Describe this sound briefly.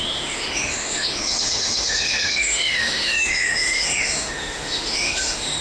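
Songbirds singing and calling, many overlapping chirps and short phrases.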